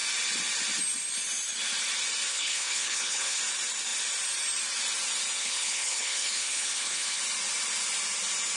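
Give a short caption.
Handheld electric angle grinder running steadily with a constant motor whine while its disc grinds a small metal part.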